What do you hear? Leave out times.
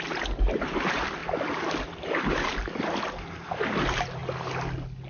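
Irregular rushing, splashy noise of water and wind that swells and fades, over a faint steady low hum.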